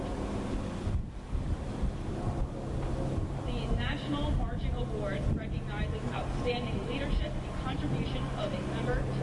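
Wind rumbling on an outdoor microphone over a steady low hum. Faint distant voices come in from about four seconds on.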